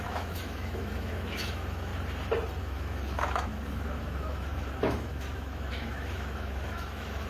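Dough being rolled and cut with a knife on a large aluminium tray: a few scattered sharp taps and knocks on the metal over a steady low hum.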